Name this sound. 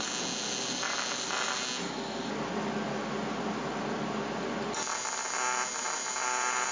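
TIG welder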